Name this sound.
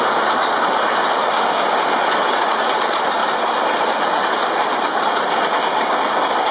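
steam train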